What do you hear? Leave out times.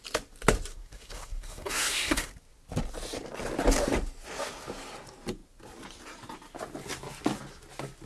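A cardboard shipping case being opened by hand: packing tape tearing in a few longer rips, with scattered knocks and scrapes of cardboard being handled.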